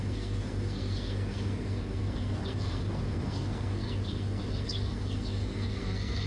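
Outdoor ambience of many short, high bird chirps over a steady low hum. A steady high tone joins in near the end.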